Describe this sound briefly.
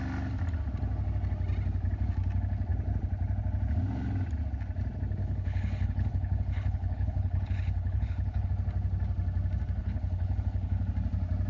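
ATV engine running steadily under way.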